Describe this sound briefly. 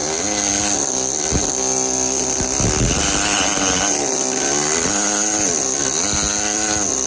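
Pneumatic carving hammer driving a chisel into marble: a continuous rapid buzz whose pitch wavers up and down.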